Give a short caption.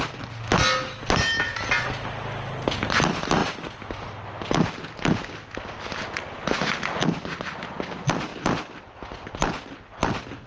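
Semi-automatic pistol gunfire during a USPSA Limited-division stage run: many sharp shots, mostly in quick pairs and short strings.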